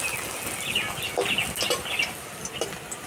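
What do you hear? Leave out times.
Balls of chhana (fresh curd cheese) sizzling as they fry in mustard oil in an iron wok.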